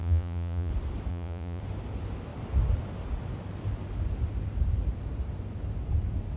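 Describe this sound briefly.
Strong wind buffeting the microphone in irregular gusts, over a steady rush of sea surf breaking on the beach.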